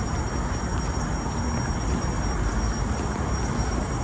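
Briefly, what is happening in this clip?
A steady, high-pitched insect call holding one unbroken tone over a low background rumble.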